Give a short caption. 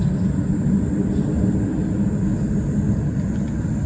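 Steady low outdoor rumble with no distinct events.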